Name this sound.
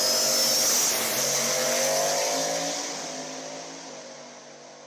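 race car engine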